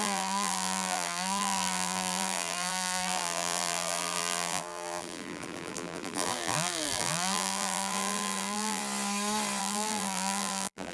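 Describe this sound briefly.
Chainsaw revving up and held at high speed, in several edited stretches.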